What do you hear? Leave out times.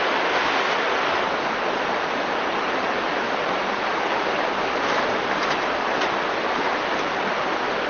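A steady rushing noise throughout, broken by a few single sharp knocks.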